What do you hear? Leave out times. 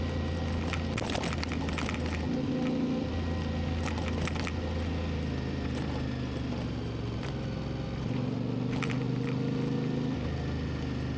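CFMoTo 450 MT parallel-twin engine running steadily under way.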